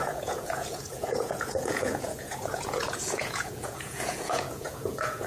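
Two dogs eating vegetable pieces off wooden boards: irregular chewing crunches and small mouth clicks.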